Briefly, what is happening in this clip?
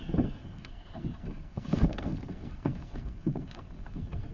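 Small waves slapping and knocking against a plastic fishing kayak's hull as it drifts, with wind on the microphone.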